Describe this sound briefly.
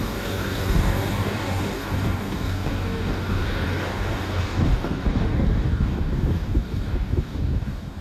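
British Rail Class 150 Sprinter diesel multiple unit pulling away under power, its diesel engines running with a steady low hum.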